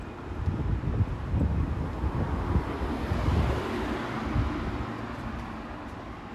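Wind buffeting the microphone, with a passing vehicle whose noise swells and fades, peaking about two and a half to three and a half seconds in.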